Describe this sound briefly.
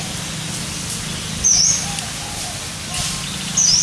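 Birds calling.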